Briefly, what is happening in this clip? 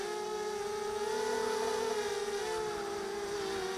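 Quadcopter's Sunnysky 2204 2100kv brushless motors and propellers whining in flight, heard from the onboard camera.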